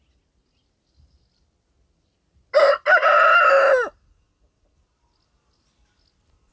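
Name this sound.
rooster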